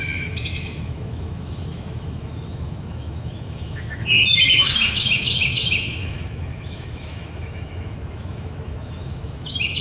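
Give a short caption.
Birds singing.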